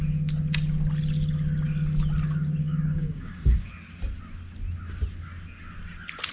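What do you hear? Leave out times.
Outdoor ambience on a bass boat during a buzzbait retrieve.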